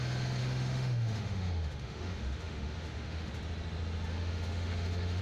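Bus engine running under way, heard from inside the cabin: a steady low hum whose pitch drops about a second in, then holds steady again.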